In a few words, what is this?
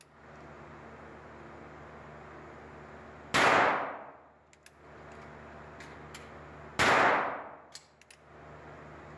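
handgun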